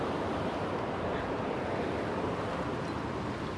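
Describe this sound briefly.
Steady rush of a shallow river riffle flowing over rocks close to the microphone, with a few faint clicks.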